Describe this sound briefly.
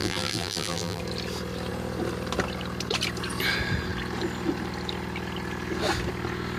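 Water trickling and splashing in a bucket as a mesh eel keep-net holding live wild eels is lifted and handled.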